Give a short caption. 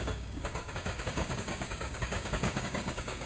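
Freight train cars rolling steadily past: a continuous rumble of steel wheels on rail with a rapid clickety-clack as the wheels cross rail joints and the diamond crossing.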